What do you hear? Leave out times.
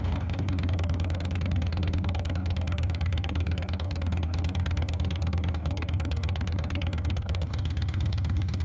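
Harley-Davidson Dyna Wide Glide's air-cooled V-twin running through Vance & Hines exhaust pipes, idling with a low, steady beat.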